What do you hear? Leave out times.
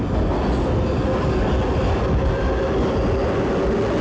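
R143 subway train arriving at the platform: loud running and wheel noise as the cars pass.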